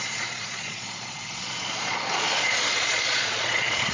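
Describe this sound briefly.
Electric motor and gears of a WPL D12 kei drift truck, a small RC model, running, with its tyres on asphalt. The sound grows louder and fades again several times as the truck drives past and away, and a thin steady whine sits over it.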